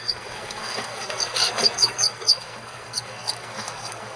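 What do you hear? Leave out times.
Birds calling and chirping in short, high notes scattered throughout.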